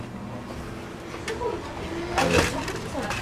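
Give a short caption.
Background voices murmuring in an indoor shop.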